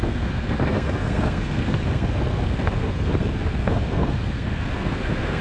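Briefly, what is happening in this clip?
Wind buffeting the microphone of a camera riding on a road bike descending at speed: a steady, loud rush, heaviest in the low end.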